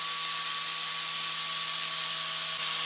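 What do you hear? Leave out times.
Angle grinder with a wire cup brush spinning against rusty iron, scrubbing off rust from antique scale parts: a steady whine over a scratchy hiss.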